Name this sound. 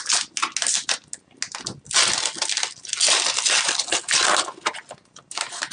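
card pack wrapper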